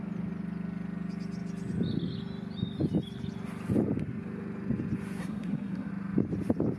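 An engine idling steadily, with irregular low thumps on the microphone through the second half. A bird chirps briefly about two seconds in.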